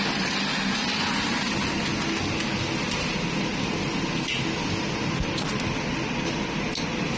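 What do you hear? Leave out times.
Steady hum of room air conditioning.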